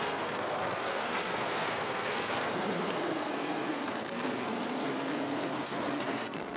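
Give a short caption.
Jet boat under way: the engine and water jet make a loud steady rush, mixed with wind on the microphone.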